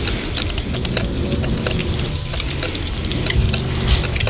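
Cats chewing and tugging at a piece of raw meat: scattered wet clicks and smacks, irregular, over a low rumble underneath.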